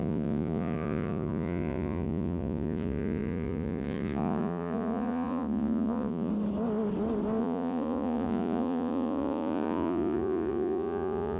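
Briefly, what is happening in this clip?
600cc micro sprint's motorcycle engine at racing speed, revving hard.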